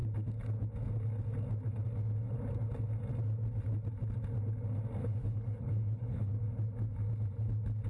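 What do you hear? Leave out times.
Steady, loud low rumble of a bicycle ride in city traffic, picked up by a handlebar-mounted GoPro: road vibration through the handlebars mixed with the noise of surrounding cars and buses.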